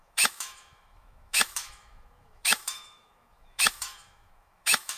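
KWA KM4 airsoft rifle firing five single shots at a steady pace of about one a second. Each shot is a sharp crack with a short ringing tail.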